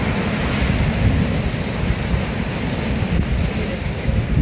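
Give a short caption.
Sea surf breaking and washing over rocks below a cliff, with strong wind buffeting the microphone in gusts.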